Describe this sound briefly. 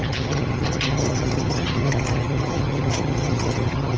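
A cat licking and pawing at a treat packet held in a hand, making faint, irregular little clicks, smacks and rustles over a steady low room hum.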